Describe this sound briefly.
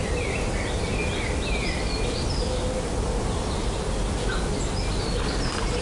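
Dawn chorus: several birds singing and calling at once.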